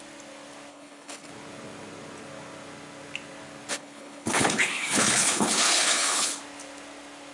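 A cat hissing loudly for about two seconds, open-mouthed, at another cat crowding it: a defensive warning hiss.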